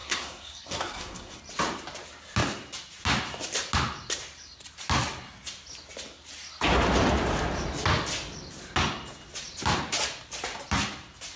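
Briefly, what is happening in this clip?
Basketball being dribbled: sharp bounces at an uneven pace, echoing in a sheet-iron shed.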